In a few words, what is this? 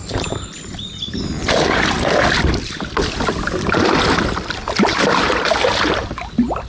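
splashing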